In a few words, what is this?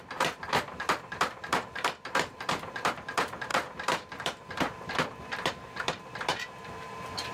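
power hammer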